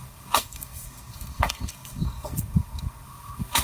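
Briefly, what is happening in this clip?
Hatchet chopping a birch branch.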